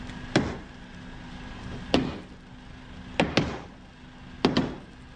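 Heavy hammer blows driving a heated iron ring onto a wooden mast: about six sharp strikes, spaced a second or more apart, the last four in two quick pairs.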